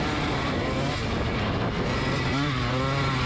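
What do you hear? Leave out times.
Dirt bike engine being ridden hard, its revs swinging up and down as the rider works the throttle over the track, under heavy wind rush on the microphone.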